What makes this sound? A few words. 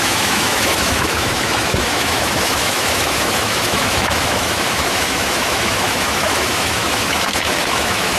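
stream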